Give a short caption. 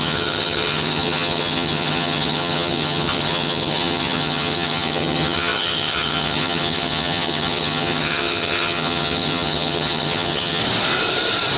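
Bottling line for glass jars running: a steady loud air hiss with a high whine from the bottle cleaner, over the noise of the plastic-chain conveyor. Brief higher tones come and go, with an occasional faint click.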